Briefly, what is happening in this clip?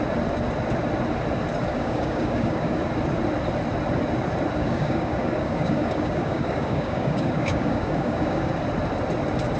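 Steady rush of engine and airflow noise inside an airliner cabin in flight.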